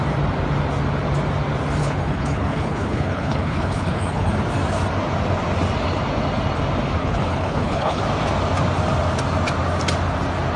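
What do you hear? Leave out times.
Steady city street traffic noise.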